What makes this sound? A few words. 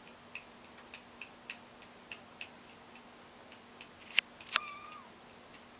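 kitten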